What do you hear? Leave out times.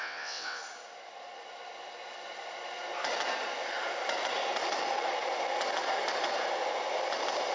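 Orange-striped Chuo Line rapid train, a JR East E233 series electric train, passing through the station at speed without stopping.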